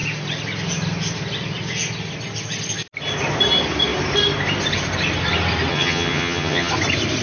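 Small caged birds, budgerigars among them, chirping and twittering in many short high calls over a steady low hum; the sound breaks off for a moment about a third of the way in.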